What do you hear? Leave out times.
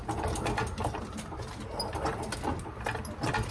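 Quick, irregular metallic clicking and clatter of hands and tools working on a car's transmission, which rests on a floor jack.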